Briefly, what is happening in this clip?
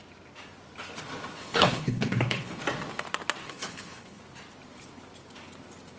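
Small plastic clicks and taps of a Kinder Surprise egg's yellow plastic capsule being handled and pried open by hand.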